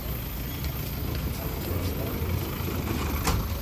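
Minibus engine running close by: a low, steady rumble, with a short sharp click about three and a half seconds in.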